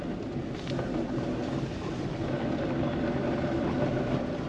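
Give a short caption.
Car driving slowly on a rough dirt track, heard inside the cabin.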